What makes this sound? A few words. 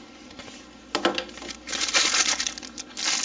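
plastic bag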